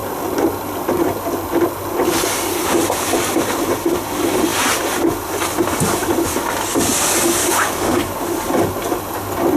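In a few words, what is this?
washing machine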